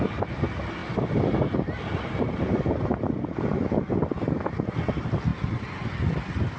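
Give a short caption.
Roadside traffic ambience: trucks and buses running at idle in a stalled queue, with wind buffeting the phone microphone and people's voices in the background.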